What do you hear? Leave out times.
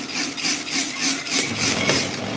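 Electric fans running.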